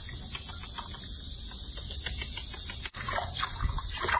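Water in a sink being stirred and splashed by hands scrubbing a baby monkey: quiet lapping and dripping at first, then, after a sudden brief break about three seconds in, louder irregular splashing.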